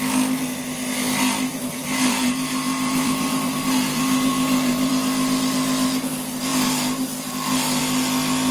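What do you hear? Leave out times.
Electric scroll saw running with a steady hum, its reciprocating blade cutting through a mulberry wood board; the cutting noise swells and eases as the board is fed and turned.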